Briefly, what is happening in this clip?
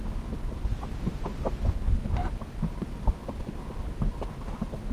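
Electric trolling motor humming steadily as it holds the boat in place on GPS spot lock, with a low rumble underneath and scattered light knocks of small waves against the aluminum hull.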